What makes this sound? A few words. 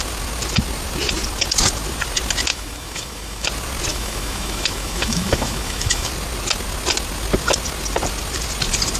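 reed block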